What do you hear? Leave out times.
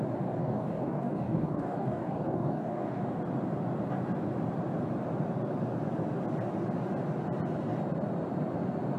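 Jet airliner cabin noise in cruise: the steady, even rumble and rush of the engines and airflow heard from a passenger seat, unchanging throughout.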